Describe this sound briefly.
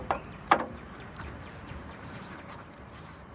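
A few sharp clicks and knocks as a tool is fitted into the plastic battery desiccant filter under a smart fortwo electric drive and turned by hand.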